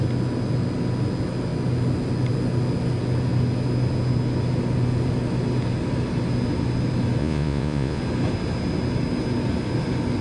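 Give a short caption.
Passenger train running, heard from inside the rear vestibule of its last car: a steady rumble of wheels on the rails with clickety-clack.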